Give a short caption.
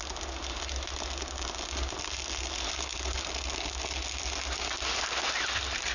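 Kindling catching and burning in the firebox of a small metal wood stove: many small crackles and pops.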